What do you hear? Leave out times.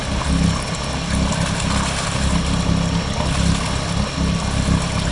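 Kohler 5E marine generator running, its wet exhaust discharging raw cooling water from a hull outlet: a steady low engine drone with water splashing onto the water below. The stream shows the raw-water cooling flow is working.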